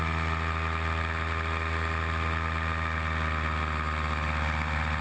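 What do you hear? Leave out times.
Paramotor engine and propeller running in flight.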